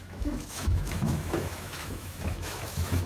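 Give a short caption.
Cardboard scraping and rustling, with a few dull knocks, as an IKEA Vimle sofa chaise section is lifted up and out of its cardboard box.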